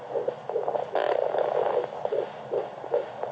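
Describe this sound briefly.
Fetal heartbeat through a handheld Doppler monitor.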